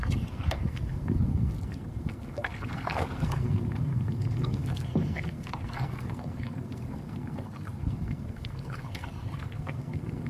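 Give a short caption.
Kayak paddling on calm water: paddle blades dipping and dripping.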